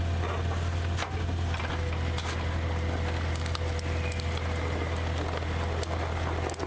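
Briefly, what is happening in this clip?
Excavator engine running steadily while its hydraulic log-splitter attachment drives a wedge through logs, the wood cracking and splintering again and again.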